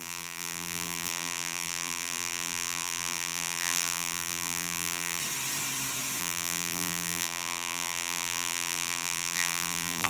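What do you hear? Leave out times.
Vertical band saw running and cutting timber.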